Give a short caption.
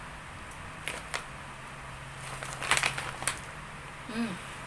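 Foil chip bag crinkling as it is tipped and shaken, with ridged potato chips clattering onto a ceramic plate in irregular bursts of sharp clicks.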